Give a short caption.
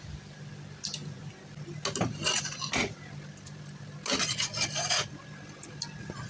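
A metal spoon scraping and clicking against stainless steel pots in scattered strokes.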